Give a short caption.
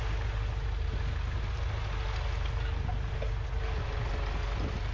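Massey Ferguson 35's 2.5-litre three-cylinder diesel engine running steadily under load as the tractor pulls a mounted plough, with wind noise on the microphone.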